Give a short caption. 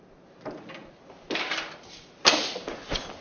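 A run of knocks and clatter.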